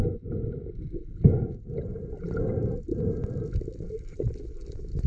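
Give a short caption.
Water sloshing and gurgling close to the microphone, with scattered knocks.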